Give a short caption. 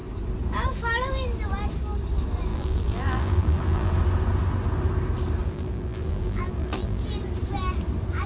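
Diesel engine and running noise of a Leyland Leopard PSU3R coach on the move, heard from inside the passenger saloon as a steady low rumble.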